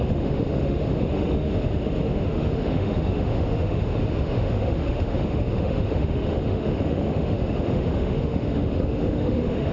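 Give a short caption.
Car engine pulling hard at speed, its note climbing under acceleration a few times, over steady wind and road noise.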